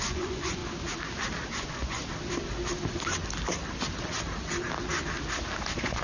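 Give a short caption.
Bulldog puppy sucking and chewing on a pacifier.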